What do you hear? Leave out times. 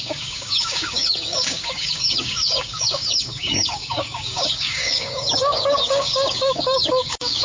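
Poultry flock at feeding: constant rapid high-pitched peeping from young birds, with clucking calls mixed in and a couple of sharp knocks.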